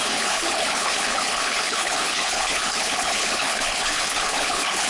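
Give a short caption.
Steady rushing noise like running water, with faint scattered ticks.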